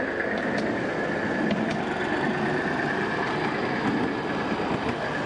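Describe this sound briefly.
Battery-electric miniature locomotive and riding car running along a raised track, wheels clicking over the rail joints with a steady high whine.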